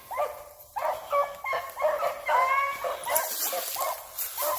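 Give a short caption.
A pack of hunting hounds baying in many overlapping voices as they run a scent trail.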